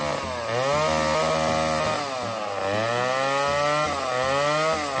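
Refurbished Poulan 306A chainsaw's two-stroke engine running after its rebuild, revved up and down several times on the throttle, its pitch dipping and climbing again with each blip.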